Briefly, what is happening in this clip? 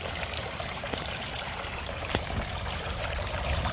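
Three-tier garden water fountain running.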